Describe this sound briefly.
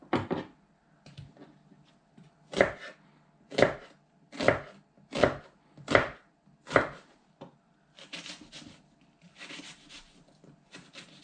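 Chef's knife chopping vegetables on a wooden cutting board.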